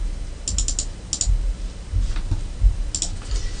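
Computer mouse clicking: a quick run of about four clicks a little under a second in, then a few more single clicks, over a low rumble.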